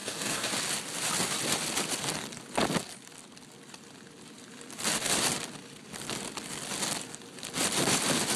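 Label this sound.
cicada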